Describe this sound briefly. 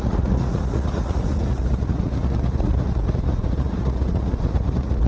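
Steady wind rumble on the microphone of a camera on a moving vehicle, with engine and road noise underneath.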